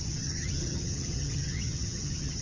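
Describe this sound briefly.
Steady outdoor insect chorus.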